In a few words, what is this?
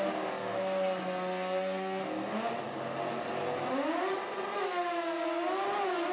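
rotary engine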